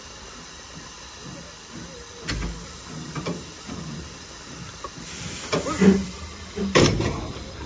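Hunslet quarry saddle-tank steam locomotive standing with steam up, hissing steadily, while metal clanks and knocks come from the footplate as the controls are worked. A short louder hiss comes about five seconds in, and the loudest clank about six and a half seconds in.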